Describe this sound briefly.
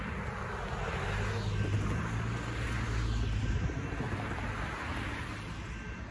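Cars driving across the grade crossing, their tyre noise rising and falling as each one passes.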